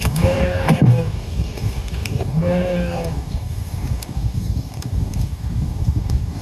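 Livestock bleating twice, each bleat a sustained, steady-pitched call of under a second, the second about three seconds after the first. Faint crackling clicks from the open wood fire run beneath.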